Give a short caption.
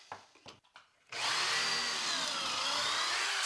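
Corded drill boring pocket holes through a board clamped in a pocket-hole jig.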